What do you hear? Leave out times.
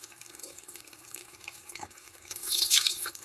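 Pan of spiced tomato gravy with fish pieces simmering faintly: scattered soft pops and drips over a low hiss.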